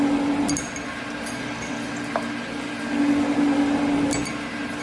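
Sheet-metal folding machine running as it bends a metal strip over a block edge, its motor hum shifting back and forth between two close pitches, with a few short metallic clinks.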